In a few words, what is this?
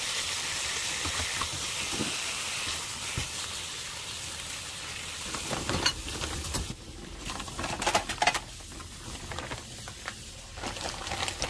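frying pan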